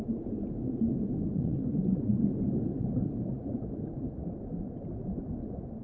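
Underwater ambience: a low, muffled rumbling wash with nothing in the higher range, building over the first second and easing slightly near the end.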